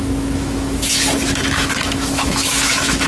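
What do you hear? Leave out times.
Tarot cards being gathered up and stacked by hand: a single tap early.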